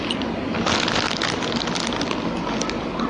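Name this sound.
plastic bag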